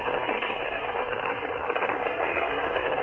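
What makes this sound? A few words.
radio receiver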